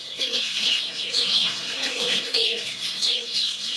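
Small birds chirping in a busy chorus: many short, high chirps that slide down in pitch, about three a second.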